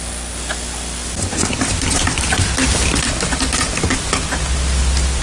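A kitten's claws scrabbling on a corrugated cardboard cat scratcher: a run of quick, dry clicks and scratches starting about one and a half seconds in and lasting about three seconds.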